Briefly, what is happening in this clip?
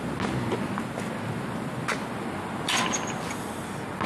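Basketball bouncing on an outdoor concrete court.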